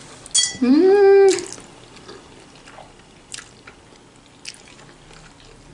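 A woman slurps in udon noodles with a quick wet slurp, then gives a short closed-mouth 'mmm' that rises in pitch. After that comes quiet chewing with a few faint mouth clicks.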